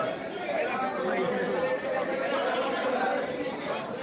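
Crowd chatter: many men's voices talking over one another at once in a packed billiard hall, steady and loud, with no single voice standing out.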